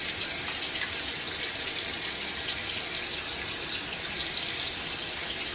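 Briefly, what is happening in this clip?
Bathroom sink tap running steadily while a face is rinsed off with splashing hands.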